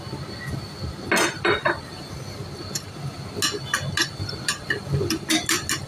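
Wire balloon whisk clicking against a steel tray while beating a runny egg, milk and crumbled-cake pudding mix, in quick irregular clicks a few a second through the second half. A couple of sharp knocks come about one and a half seconds in.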